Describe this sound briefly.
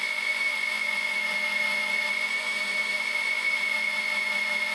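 Milwaukee M18 FUEL brushless magnetic drill at its slow 400 RPM setting, driving an annular cutter through steel plate: a steady high-pitched motor whine under cutting load.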